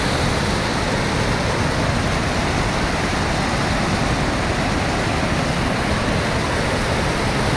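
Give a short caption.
Floodwater pouring over the spillway of the Sardar Sarovar Dam, a large concrete dam. The falling water makes a steady, unbroken rushing with no rise or fall.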